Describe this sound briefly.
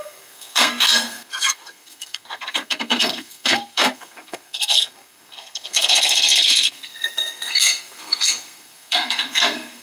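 Nuts and a handwheel being fitted by hand onto a steel threaded rod and frame, giving irregular short scraping bursts and sharp metal clinks.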